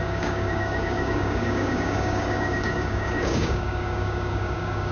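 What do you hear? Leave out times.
Commuter train's sliding doors closing.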